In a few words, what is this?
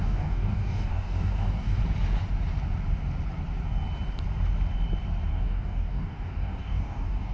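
boat engine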